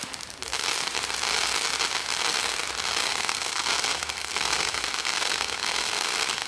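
A consumer ground firework shooting sparks with a dense, continuous crackle of small pops, briefly easing about half a second in.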